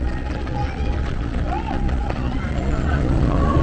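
Crowd voices and chatter over a steady low rumble, growing a little louder near the end.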